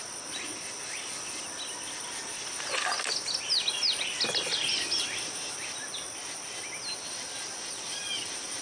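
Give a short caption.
Insects chirring steadily in a high, even drone.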